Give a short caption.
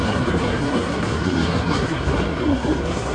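New York City Subway L train heard from inside the car as it runs on elevated track, with a steady rumble and wheel-on-rail noise.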